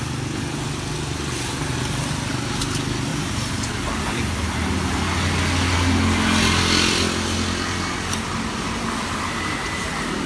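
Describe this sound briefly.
Road traffic passing on the street.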